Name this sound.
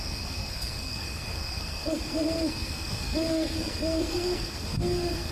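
owl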